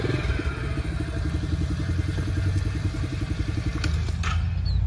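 Single-cylinder 110cc engine of a Gas-Gas Gorilla Z 110 mini bike idling with an even putter. Near the end the putter drops out and a few sharp clicks and a short rattle are heard.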